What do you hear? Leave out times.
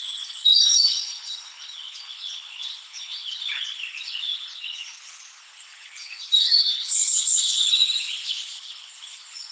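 Songbirds singing.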